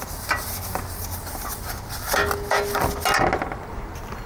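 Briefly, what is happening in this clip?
A soft paintbrush scrubbing and dabbing soapy cleaner over a CRT monitor's yoke and sheet-metal frame: scratchy bristle strokes and light taps.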